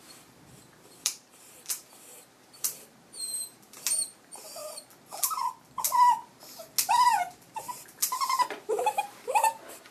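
Muzzled Havanese dog whining in a run of short, high cries that bend up and down, with several sharp clicks scattered through.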